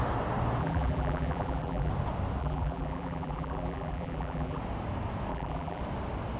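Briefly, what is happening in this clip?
Street traffic heard from a moving car.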